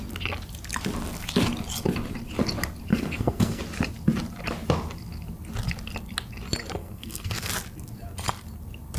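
Crunchy bites and chewing of crispy seasoned fried chicken (BHC Bburinkle), picked up close by the microphone, with many sharp crunches throughout.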